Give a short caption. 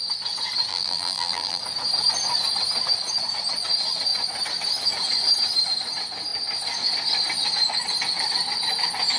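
Tropical forest insect chorus: a loud, steady, high-pitched buzzing drone, with a lower hum beneath it that swells and fades.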